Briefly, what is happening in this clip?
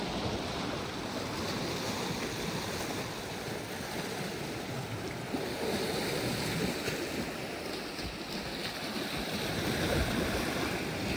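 Sea waves washing on the shore with wind on the microphone.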